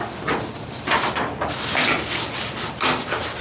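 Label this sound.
clicks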